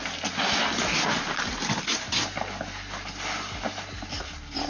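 A few short rustles and crunches of people shifting on the packed-snow floor of an ice-fishing hut, the loudest about two and a half seconds in.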